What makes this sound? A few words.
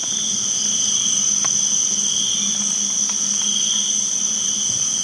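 insects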